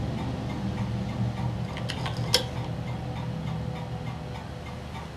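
Ania 5 filmstrip projector running with a steady low hum and faint regular ticking. About two seconds in there is a sharp click as the filmstrip is advanced to the next frame, with a few lighter clicks near the end.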